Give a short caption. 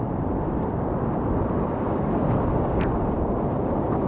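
Whitewater rapids rushing around a kayak, heard close up from the boat: a loud, steady, deep rush of churning water.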